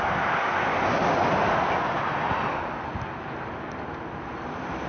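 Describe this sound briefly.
Heavy lorries passing one after another on a motorway: tyre and engine noise swells and fades several times, with wind buffeting the microphone.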